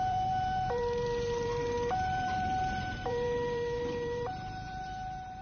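Railway level-crossing warning alarm sounding a two-tone hi-lo signal, each tone held about a second and a quarter before switching, over a low rumble of idling traffic. It grows quieter near the end.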